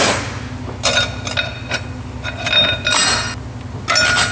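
Coast clutch plates of a 700R4 transmission being dropped one by one into the forward clutch drum: about six sharp metal clinks that ring briefly, roughly a second apart.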